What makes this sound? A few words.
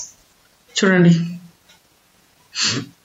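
mouse click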